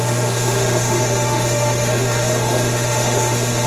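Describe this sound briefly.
Whirlpool top-loading washing machine running with a steady low hum and a whir over it, a noise its owner finds weird.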